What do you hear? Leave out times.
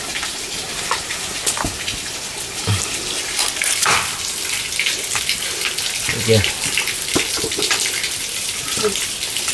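A knife and food being worked on a woven bamboo tray.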